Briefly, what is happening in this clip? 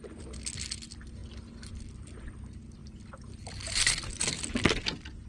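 Scattered rustles and knocks as a freshly caught barracuda is handled on a lip grip in a small wooden boat, over a faint steady low hum.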